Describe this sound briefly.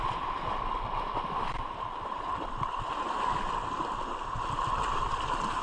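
Steady rushing river water with wind rumble on the microphone.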